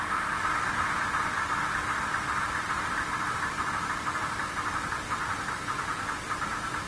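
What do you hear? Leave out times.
Recorded ALCO 251 turbocharged diesel prime-mover sound from a TCS WOW DCC sound decoder, played through the model locomotive's small speaker, running down at shut-down.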